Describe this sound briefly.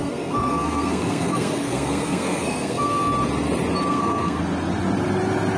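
Diesel engine of an L&T 9020 SX wheel loader running under work.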